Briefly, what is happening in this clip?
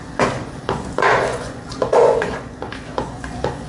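Wooden spoon knocking and scraping against a non-stick pot as raw chicken pieces are stirred, with scattered sharp clicks.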